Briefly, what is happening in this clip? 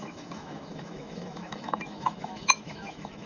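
Metal fork clinking and scraping against a glass bowl while stirring a flour batter: irregular light clicks.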